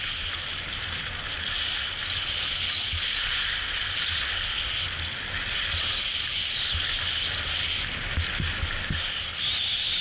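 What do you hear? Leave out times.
Sliding down a groomed ski slope.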